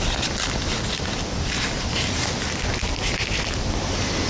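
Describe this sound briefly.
Crinkling and rustling of a paper hunting tag being handled and fastened around a dead deer's leg, heard as a string of small clicks and crackles over a steady low rumble.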